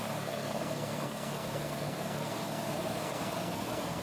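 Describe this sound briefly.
Heavy rain falling steadily, with a Stingray bowrider's engine running at low speed underneath.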